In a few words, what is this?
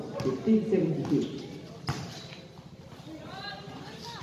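whistle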